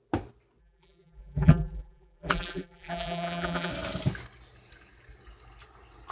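A few knocks, then water rushing loudly for about two seconds and running on more quietly.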